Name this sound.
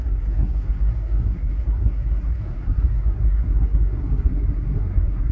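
car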